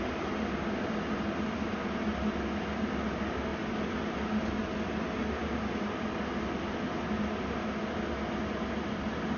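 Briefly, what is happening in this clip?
Steady drone of a running machine with a low hum, at an even level, with faint scattered ticks over it.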